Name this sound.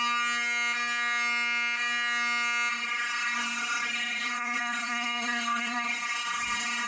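fire alarm horn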